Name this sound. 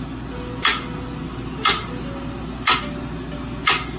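ticking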